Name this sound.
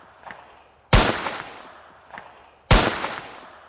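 gunshot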